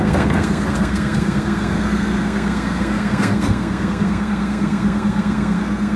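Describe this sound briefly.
Diesel rear-loader garbage truck (Crane Carrier LET2 with Leach body) running behind its cart tippers.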